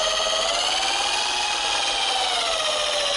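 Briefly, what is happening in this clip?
Electric 440-watt J.LD J3310 rotary car polisher running at speed 2 with a foam pad on a car's paint: a steady motor whine whose pitch sags and rises a little as it works. At this speed it holds stable.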